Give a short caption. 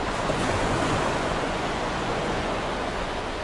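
Sea waves breaking on a rocky shore.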